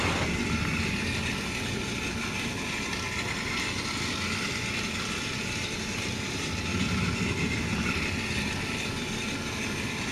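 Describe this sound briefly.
Battery-powered toy train motor running with a steady whir.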